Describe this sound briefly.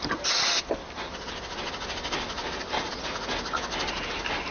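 Stiff paintbrush scrubbing grime off a lawnmower carburettor and fuel-tank unit wet with carb cleaner.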